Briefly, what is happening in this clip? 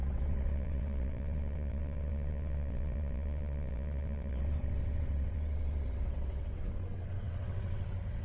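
Volvo EC55C mini excavator's diesel engine running steadily.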